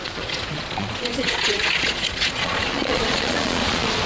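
Rain falling on wet pavement, growing a little louder about a second in, with indistinct voices in the background.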